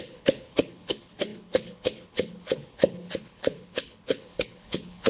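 Wooden pestle pounding whole fresh chillies in a clay mortar, a steady beat of sharp knocks at about three strikes a second.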